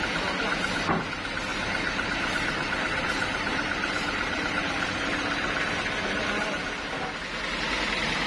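Homemade band sawmill running steadily as a teak plank is fed along its carriage through the blade, with one sharp knock about half a second in.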